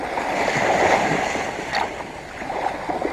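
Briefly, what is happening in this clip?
Small waves washing up the beach through the shallows.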